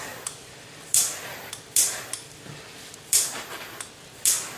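Butane torch lighter being triggered again and again, about once a second: five sharp igniter clicks, each with a short fading tail, as the flame is flicked over a PLA print to burn off stringing.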